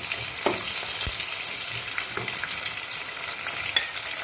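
Sliced onions, green chillies and curry leaves sizzling steadily in hot oil in a stainless steel pot, with a few short scrapes of a spoon stirring them.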